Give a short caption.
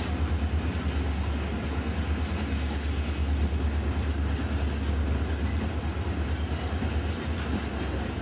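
Freight train hauled by two Renfe class 333 diesel locomotives passing.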